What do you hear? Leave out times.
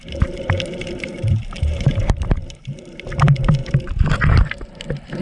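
Water gurgling and sloshing around a GoPro camera in the sea while snorkeling, muffled.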